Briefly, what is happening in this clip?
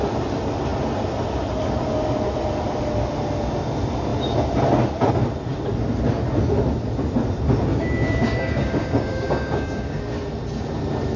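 SMRT C151 metro train with GTO chopper traction, heard from inside the car: a steady rumble of wheels on rail with a faint motor whine.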